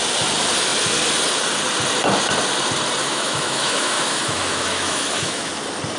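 Boiled water poured into hot semolina fried in ghee with sugar, hissing and sizzling as it hits the hot wok and throws up steam, while it is stirred with a wooden spoon. One sharp knock a little over two seconds in.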